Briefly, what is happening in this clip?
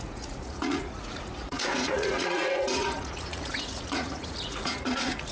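Water pouring into a metal samovar as it is filled, with scattered knocks and clinks.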